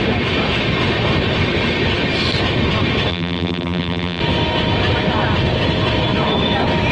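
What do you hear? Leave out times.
Running noise of the Kerala Express passenger train, its coach wheels moving steadily over the rails, heard loud from an open coach doorway.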